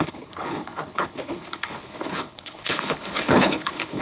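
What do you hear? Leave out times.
Plastic packaging being handled: a clear plastic blister tray and the thin plastic bags around the figures crinkling and crackling, with sharp clicks and knocks of the plastic.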